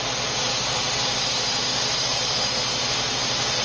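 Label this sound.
sawmill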